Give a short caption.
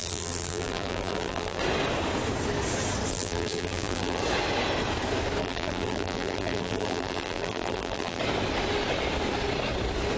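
Double-stack intermodal freight train rolling past: a steady rumble of steel wheels on the rails with clicking over the rail joints, and a few brief high wheel squeals.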